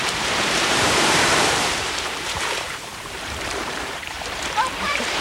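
Surf: small waves washing up on a sandy beach, the hiss of the water swelling, easing off and swelling again.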